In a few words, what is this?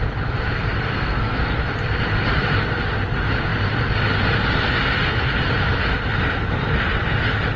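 wind noise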